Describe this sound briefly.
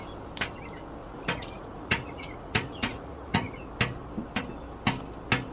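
Hen pecking dry cat food off a glass tabletop.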